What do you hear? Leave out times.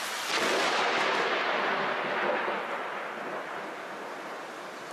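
Thunder rolling in long peals, one running into the next.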